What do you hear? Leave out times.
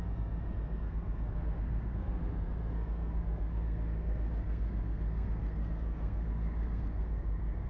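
Steady drone of a vehicle cruising at highway speed, heard from inside: a low engine hum under tyre and road noise.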